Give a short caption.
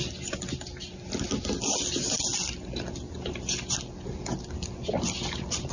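Plastic fork cutting and scraping into a frozen ice cream cake on a paper plate.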